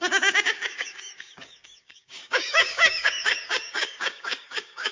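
High-pitched giggling laughter in two runs of quick pulses, the second starting about halfway through.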